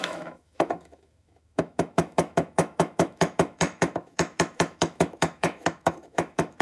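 Light, quick taps on a seized piston ring in a Yamaha TT-R125 piston, about five a second with a couple of short pauses, to break the carbon-stuck ring free of its groove. A brief handling noise and a single knock come first.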